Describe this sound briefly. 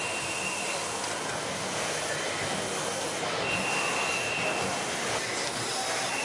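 Steady din of a busy exhibition hall around a robot display, crowd chatter mixed with machine noise.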